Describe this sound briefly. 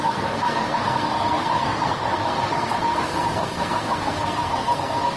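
Passenger train running along the track, heard from inside the carriage.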